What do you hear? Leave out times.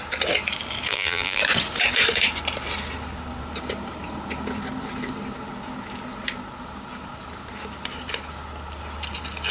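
A pointed tool scratching and clicking as it picks at the protective film of double-sided tape on cardstock, the film peeling away, and card rustling as the pieces are handled. The sounds come in two spells.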